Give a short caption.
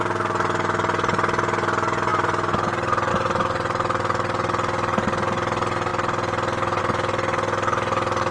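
Inboard engine of a motorized outrigger boat (bangka) running steadily under way, an even, unchanging note with the hiss of water and wind over it.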